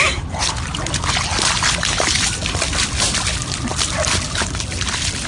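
Wet mud sloshing and squelching in irregular splashes as a dog rolls on its back in a muddy puddle, with a couple of brief whines, one near the start and one near the end.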